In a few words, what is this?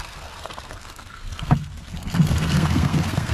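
water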